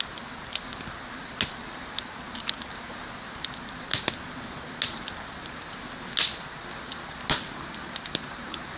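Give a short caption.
Small wood fire crackling as it catches.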